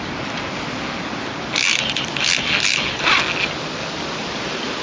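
Fishing reel working in four short, loud bursts about half a second apart, over a steady light hiss of wind.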